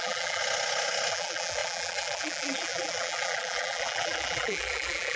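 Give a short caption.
A jeep's engine running as it drives through shallow floodwater on the road, under a steady rushing noise.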